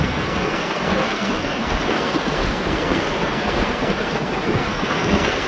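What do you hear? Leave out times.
Sea waves washing against a rocky shore in a steady, swelling noise, with some wind buffeting the microphone.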